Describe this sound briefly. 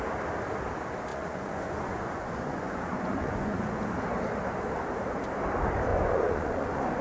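Distant jet noise of a Boeing 747-400's four General Electric CF6-80C2 turbofans as the airliner climbs away after takeoff.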